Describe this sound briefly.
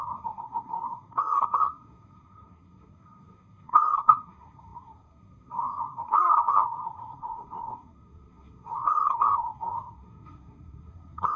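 Zebra dove (perkutut) singing.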